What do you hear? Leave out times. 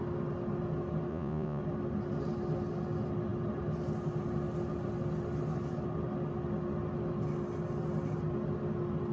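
Workshop machine motor running steadily: an even hum with a constant mid-pitched tone.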